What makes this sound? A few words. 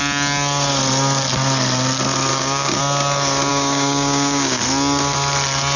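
string trimmer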